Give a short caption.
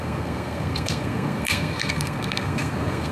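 A few sharp small clicks and taps as a smartwatch is fitted onto its round magnetic charging puck and handled.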